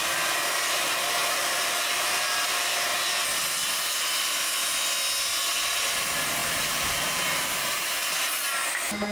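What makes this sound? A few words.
power saw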